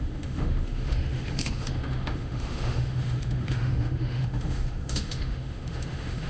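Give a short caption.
Gas furnace running: a steady low rumble, with several sharp clicks and knocks of someone handling things and moving among the attic rafters.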